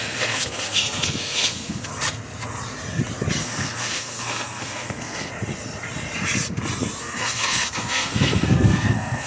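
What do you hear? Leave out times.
Self-service car-wash vacuum hose sucking with a steady hiss, its wide nozzle rubbing and scraping over the car's seats and carpet.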